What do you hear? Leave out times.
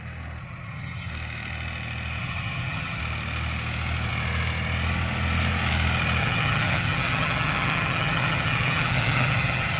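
A tractor-driven paddy thresher running: a steady low engine hum under load, with a high whine above it that wavers in pitch, as rice sheaves are fed into the machine.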